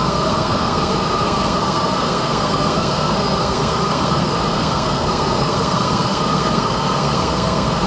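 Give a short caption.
Propane weed-burner torch running steadily: a loud, even hiss with a faint steady whistle, aimed into a pile of wet brush to get it burning.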